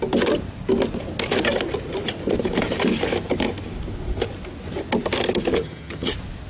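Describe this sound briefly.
A thin plastic bottle being handled and fitted, crinkling and clicking irregularly under the fingers.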